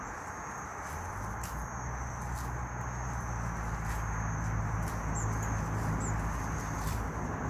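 Insects trilling steadily in a single high tone over a constant background hiss. A low, steady hum joins in about a second in and keeps on.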